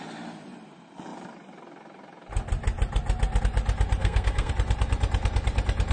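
A rapid, evenly spaced string of loud bangs, about eight a second, like machine-gun fire, starting about two seconds in. Before it, a steady engine-like hum that drops away about half a second in.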